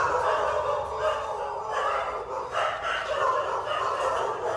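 Dogs barking over and over without a pause.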